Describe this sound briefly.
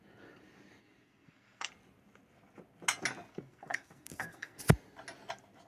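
Bauer portable bandsaw's electric motor running with the blade spinning through its guide bearings, an extra bearing stacked on each outer bolt to keep the blade aligned.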